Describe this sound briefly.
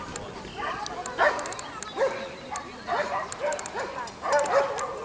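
A dog barking in short, repeated barks during an agility run, while a handler calls out.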